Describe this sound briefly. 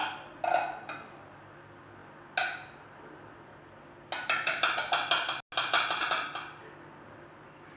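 Metal utensils clinking and scraping against a bowl of melted chocolate and a wire cooling rack.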